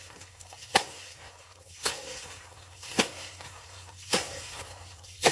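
Muddy water being bailed out of a shallow pool with a square plastic container: six splashes about a second apart, each a sharp slap of thrown water followed by a short slosh.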